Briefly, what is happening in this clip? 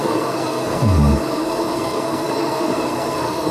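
A fork mixing soft biscuit dough in a plastic bowl, with a few light clicks, over a steady, even hiss and hum.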